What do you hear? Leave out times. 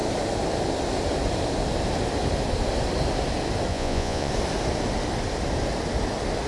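Ocean surf churning against a rocky shore, a steady rush without breaks, mixed with wind buffeting the microphone.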